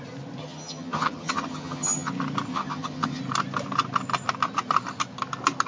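Quick, irregular plastic clicks and taps, several a second, starting about a second in, as fingers handle and work loose a quartz wall clock movement from its plastic case.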